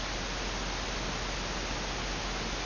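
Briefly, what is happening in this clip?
Steady, even hiss of room tone with no other sound.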